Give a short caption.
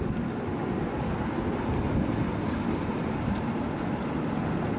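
Steady low rumble of vehicle engines and traffic noise, with no sharp events standing out.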